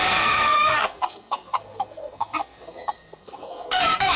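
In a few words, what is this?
rooster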